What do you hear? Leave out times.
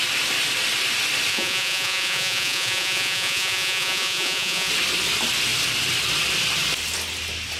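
A pot of chilies, shallots and garlic at a hard boil on a gas stove.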